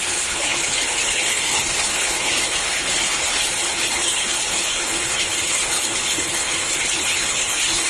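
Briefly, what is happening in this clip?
A band sawmill's blade running steadily through a teak log, a continuous hiss of sawing over the machine's running motor.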